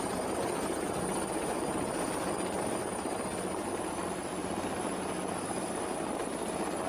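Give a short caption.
Helicopter running steadily, a dense rotor-and-engine noise with a thin high turbine whine that creeps slightly up in pitch.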